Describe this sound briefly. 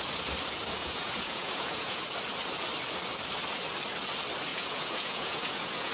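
Steady heavy rain.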